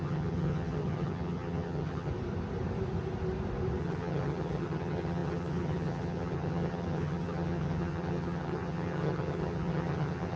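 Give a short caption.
Kone S MiniSpace traction lift car riding up through the shaft: a steady low hum and rumble in the cab with a faint steady tone.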